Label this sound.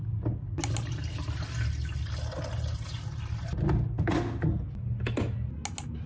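pouring water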